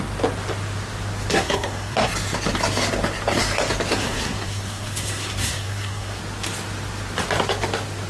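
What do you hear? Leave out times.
Cardboard box and paper insert being handled: flaps opened and a leaflet slid out, giving scattered taps, scrapes and rustles in small clusters, over a faint steady low hum.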